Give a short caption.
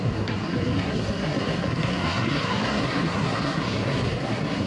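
Diesel locomotive hauling a passenger train, a steady low engine rumble.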